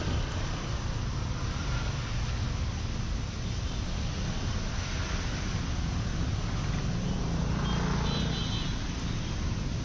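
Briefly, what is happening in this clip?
Steady wind rush and wet road noise picked up by a GoPro mounted on the hood of a moving car, driving through rain with other traffic around.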